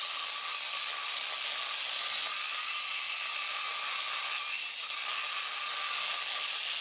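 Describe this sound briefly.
Angle grinder fitted with a mill slitting saw blade cutting a slot in aluminum bar stock, without coolant.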